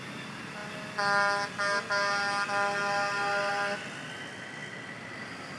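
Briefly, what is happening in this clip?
Heavy tow trucks' diesel engines running as they pull past.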